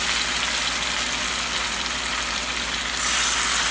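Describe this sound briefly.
Batter-coated eggplant slices frying in hot oil in a pan.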